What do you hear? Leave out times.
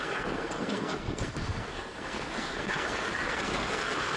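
Skis scraping and hissing over snow on a downhill run, rising and falling with the turns, with wind buffeting the microphone.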